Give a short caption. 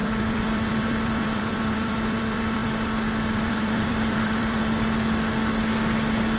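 The electric outrunner motor and propeller of a Bixler 1.1 foam plane, heard from its onboard camera, droning at a steady pitch at constant cruise throttle over a rush of air.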